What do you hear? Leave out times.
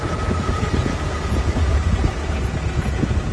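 Vehicle engine running as a steady low rumble, with scattered small knocks and rattles.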